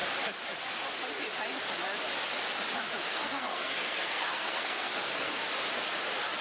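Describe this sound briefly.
Spectators cheering and shouting in an echoing indoor swimming-pool hall: a steady roar of many voices, with a few louder single shouts rising above it.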